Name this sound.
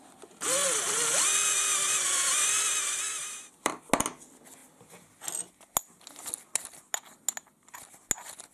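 cordless drill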